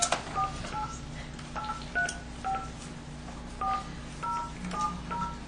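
A touch-tone telephone being dialed: about ten short keypad tones, each a paired beep, pressed at an uneven pace.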